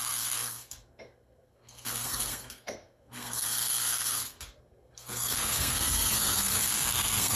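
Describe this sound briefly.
Prewar Lionel 259E O-gauge locomotive running on tinplate track, a steady motor hum with the clatter of wheels on rail.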